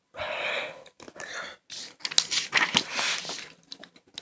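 Paper rustling as the pages of a CD booklet are handled and turned, in three bursts of rustle with small clicks.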